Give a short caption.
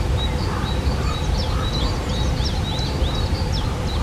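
Birds chirping in quick high series.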